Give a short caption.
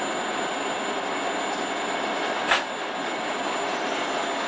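A DB Class 103 electric locomotive standing with its cooling blowers running.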